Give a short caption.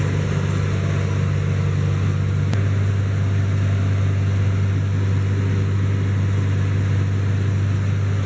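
The 6-cylinder Liebherr diesel of a Schlüter Super Trac 2200 TVL-LS tractor running steadily, heard from inside the cab.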